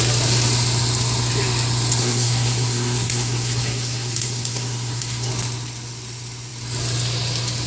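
Thin slices of pork belly sizzling in a non-stick frying pan, a steady hiss with a few sharp fat pops; the sizzle dies down briefly about five and a half seconds in. A steady low hum runs underneath.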